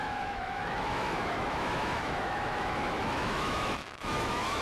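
Four brushless motors of a 4-inch FPV racing quadcopter (Cobra 2206 2100kv, tri-blade props) whining in flight over wind rush on the onboard camera's microphone. The pitch slides up and down with throttle. The sound drops away briefly about four seconds in.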